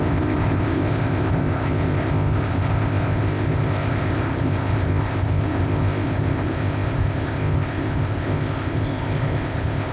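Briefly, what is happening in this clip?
A steady low machine hum that runs unchanged, with no knocks or tool strikes.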